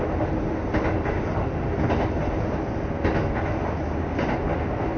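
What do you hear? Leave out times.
Running sound from inside a Kintetsu 2610 series electric train motor car under way: a steady rumble of wheels on rail with repeated clicks over rail joints.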